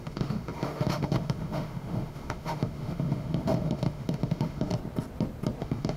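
Long fingernails and fingertips tapping and scratching on a wooden tabletop: quick, irregular taps mixed with scraping strokes of the nails across the wood grain.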